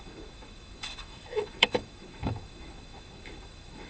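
Scattered clicks and knocks of students handling whiteboards and markers: a sharp click about two seconds in, the loudest sound, and a dull knock just after.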